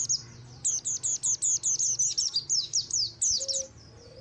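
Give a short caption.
Mountain white-eyes (pleci montanus) chattering noisily in fast clusters of high twittering chirps with brief pauses between bursts: a lure (pikat) recording for white-eyes.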